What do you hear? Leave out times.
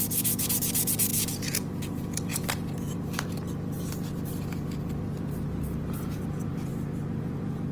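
Fine P800 sandpaper rubbed by hand over a wooden crankbait body in quick back-and-forth strokes, with two short breaks.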